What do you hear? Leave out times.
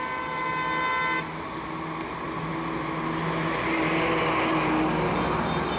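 Road traffic passing one vehicle after another, the noise swelling and fading several times.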